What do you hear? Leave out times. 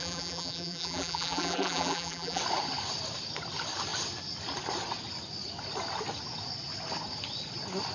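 Indistinct voices talking, over a steady high chirring of insects.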